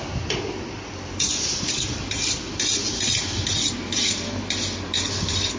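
Chopped cabbage and carrot being stirred with a spoon on a steel plate to mix in salt: a few light clicks, then a run of quick scraping strokes, about two a second, stopping shortly before the end.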